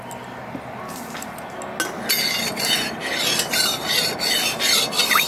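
A utensil scraping and rubbing in a kadai: a sharp click about one and a half seconds in, then quick rasping strokes.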